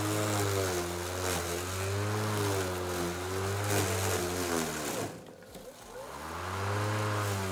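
Ryobi 40V brushless cordless lawn mower running under load in thick grass, its motor and blade pitch wavering up and down. About five seconds in it slows down sharply, almost stalling, then spins back up to speed: the blade bogging in grass too thick for it to keep turning.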